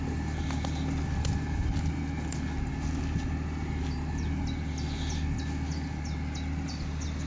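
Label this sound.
tractor engine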